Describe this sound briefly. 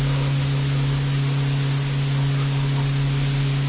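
Steady low electrical hum with a faint high whine over it, and a few faint clicks as small plastic puzzle parts and screws are handled on a desk.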